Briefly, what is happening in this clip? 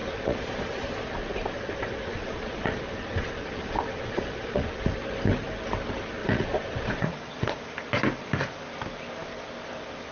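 Stainless steel bench scraper chopping cold butter cubes into flour.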